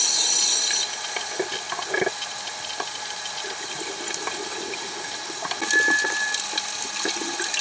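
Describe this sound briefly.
Underwater recording of a scuba diver's regulator breathing, with surges of bubbling exhaust and scattered faint clicks.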